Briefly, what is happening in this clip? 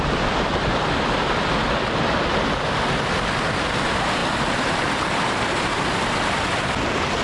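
Loud, steady rush of wind buffeting the microphone, mixed with the wash of sea surf along the shore.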